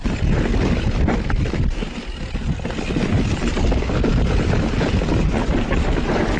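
Mountain bike riding downhill over a rough, stony dirt trail: a continuous rumble of tyres on loose ground, full of small knocks and rattles from the bike jolting over bumps.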